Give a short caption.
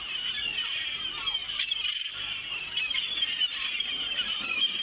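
A large flock of gulls calling all at once, many high cries overlapping in a continuous din.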